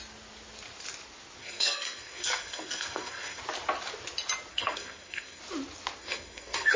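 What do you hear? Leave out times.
Dishes and cutlery clinking and knocking at irregular intervals, with a few sharper clatters among lighter clinks.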